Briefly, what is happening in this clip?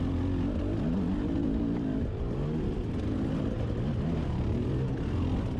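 Enduro motorcycle engine heard from on board, revving up and down in quick, uneven throttle bursts while climbing a steep rocky slope.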